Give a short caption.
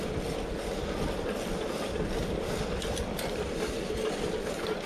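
Bicycle rolling along an asphalt road, heard from the rider's handlebars.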